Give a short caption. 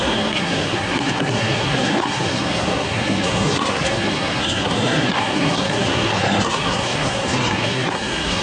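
Tennis rally on a hard court.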